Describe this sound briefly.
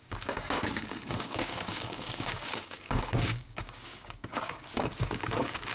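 Cardboard trading-card box being opened and its foil-wrapped packs crinkling and clicking against each other as they are pulled out by the handful and stacked on a table.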